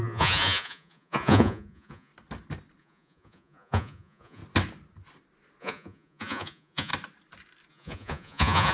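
Handling of a MICROS POS terminal's plastic housing and circuit board during disassembly. A short squealing scrape comes right at the start, then scattered knocks and clunks, and a louder rattling clatter near the end.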